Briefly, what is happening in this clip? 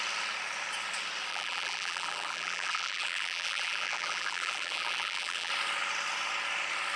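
International Harvester 3588 2+2 tractor's turbocharged six-cylinder diesel working steadily under load while pulling a planter, growing louder as the tractor comes closer.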